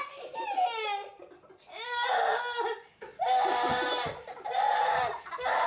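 A child laughing hard: high-pitched, wordless laughter in about five bursts of a second or so.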